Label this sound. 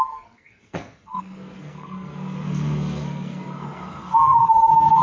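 zebra dove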